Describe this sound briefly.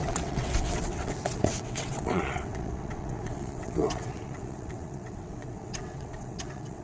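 Vehicle engine and road noise heard from inside the cab as it drives off.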